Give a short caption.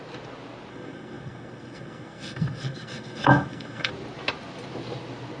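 XITUO VG10 Damascus-steel chef knife slicing an orange into rounds on a wooden cutting board.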